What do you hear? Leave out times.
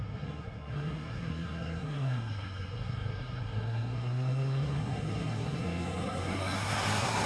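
Kirovets K-700-series tractor's diesel engine running and being revved, growing steadily louder as it is opened up under load to pull the sled.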